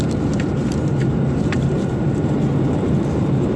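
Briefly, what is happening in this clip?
Steady low drone of a Boeing 787 airliner's cabin in flight, the noise of airflow and engines, with a few faint crackles of foil and plastic wrapping as a meal tray is handled.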